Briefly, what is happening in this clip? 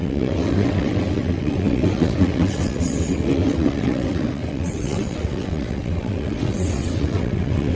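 Freight train wagons rolling past at close range: a steady rumble and clatter of wheels on rail, broken by several brief high-pitched squeals from the wheels.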